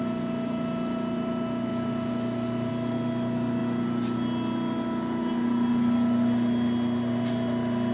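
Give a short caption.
Cincinnati 175-ton ProForm CNC hydraulic press brake's electric motor and hydraulic pump running with the ram at rest.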